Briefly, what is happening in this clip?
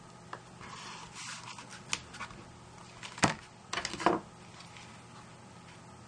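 Hands working double-sided adhesive tape and card: tape pulled off the roll and pressed along the edge of the paper, giving scattered rustles, scrapes and clicks.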